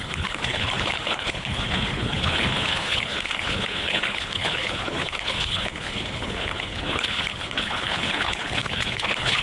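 Mountain bike descending a rough dirt trail at speed: a steady rush of wind on the mounted camera's microphone, with constant irregular clicking and rattling as the bike and mount bounce over the ground.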